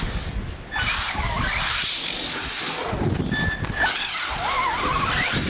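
Team Associated SC10 4x4 RC short-course truck's 2400kv brushless motor on 4S LiPo, throttled in two bursts. The motor whine rises and falls in pitch over a rushing hiss.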